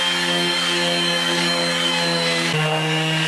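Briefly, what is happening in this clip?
Electric random orbital sander running steadily with a hum while polishing a steel cleaver blade.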